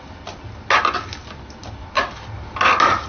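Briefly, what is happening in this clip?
Kitchen knife cutting raw meat into cubes on a plastic cutting board: irregular taps and scrapes of the blade against the board, with a few sharper clicks.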